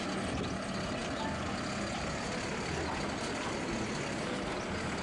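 Mack low-cab-forward refuse truck with an automated side-loading arm, engine running steadily while the hydraulic arm grabs a wheeled trash cart and lifts it to tip into the hopper.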